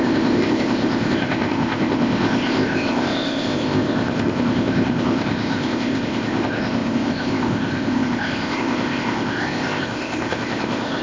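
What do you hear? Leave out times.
Double-stack intermodal freight train's container-laden well cars rolling past: a steady, loud rumble and clatter of steel wheels on rail, with a held hum and repeated high squeals that slide down in pitch.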